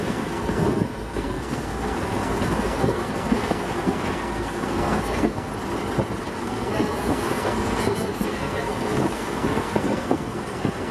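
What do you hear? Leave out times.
Small diesel shunting locomotive's engine running as it rolls slowly along the track.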